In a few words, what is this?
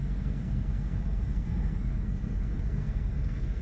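vehicle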